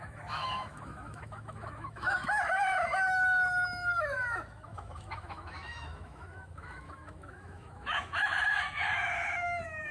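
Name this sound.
chicken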